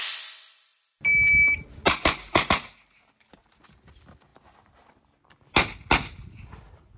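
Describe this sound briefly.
Shot timer's start beep.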